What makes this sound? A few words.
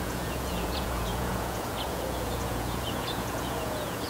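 bird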